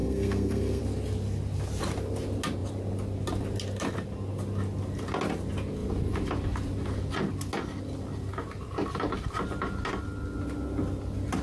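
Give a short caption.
Irregular hard plastic clicks and knocks as wiring-harness plugs are pushed onto a car's engine control unit and the unit is handled into its mount.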